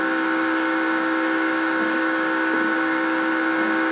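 Field audio recording with a loud steady buzzing hum of several pitches over hiss, and a few faint soft thumps, about two seconds in and near the end, put forward as footsteps in a hallway.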